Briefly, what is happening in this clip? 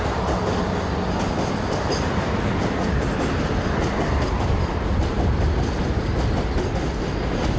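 Container freight train rolling past, its wagon wheels clattering steadily on the rails.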